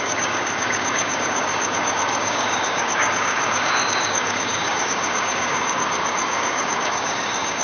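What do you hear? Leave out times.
Steady rumble of distant vehicles.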